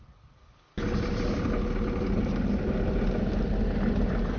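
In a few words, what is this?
car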